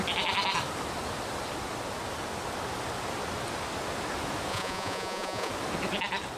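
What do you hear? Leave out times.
Goats bleating several times.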